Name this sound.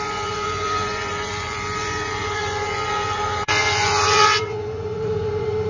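router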